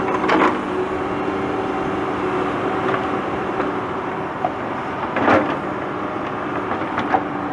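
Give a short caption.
Tractor engine running steadily while digging.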